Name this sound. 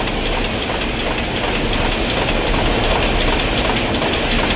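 rain-like noise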